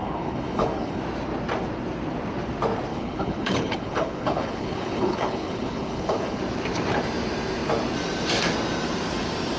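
Assembly-line ambience: a steady hum of factory machinery, with scattered short metallic clicks and knocks from tools and parts being handled. The sharpest knocks come about three and a half seconds in and about eight and a half seconds in.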